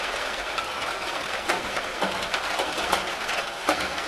Piatkowo district, Marysienki alotments - garage in the rain
rain drops on a metal roofing
Poznań, Poland, 7 June